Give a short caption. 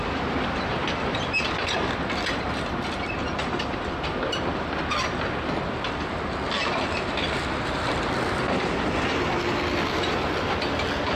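Construction site ambience: steady machinery noise with frequent irregular sharp metal clanks and knocks.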